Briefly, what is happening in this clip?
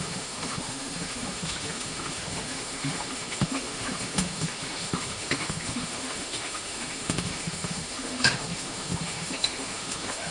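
Noodle soup boiling in a large metal wok, a steady bubbling hiss, with scattered clicks and knocks of a metal ladle against the wok and a ceramic bowl as the soup is served.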